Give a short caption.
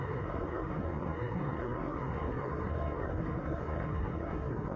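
Double-stack intermodal freight cars rolling past close by, a steady rumble and clatter of wheels over the rails.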